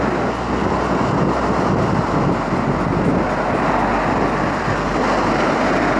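Pacific surf breaking and washing up a sand beach, a steady rushing that swells louder near the end as a wave runs in.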